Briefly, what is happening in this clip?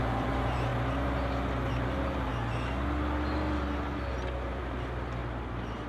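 Massey Ferguson 7715 Dyna VT tractor's six-cylinder diesel engine working steadily under load while ploughing. Its pitch and loudness shift a few times.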